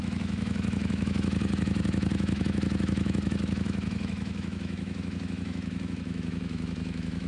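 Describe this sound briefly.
Ducati Panigale V4's 1103 cc V4 engine breathing through an Akrapovic full exhaust system with a re-flashed racing map, idling.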